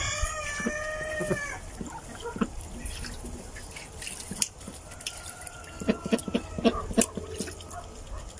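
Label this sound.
rooster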